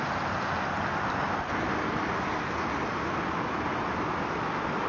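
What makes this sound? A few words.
model boat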